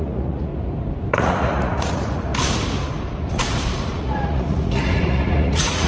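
Sharp cracks of an honor guard's drill, from boot heels striking the stone floor and rifles being slapped and grounded, about four of them a second or so apart, each ringing on in the hall.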